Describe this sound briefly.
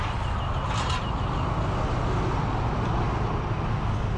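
Honda ADV 160 scooter being ridden: its single-cylinder engine runs under a steady haze of road and wind noise.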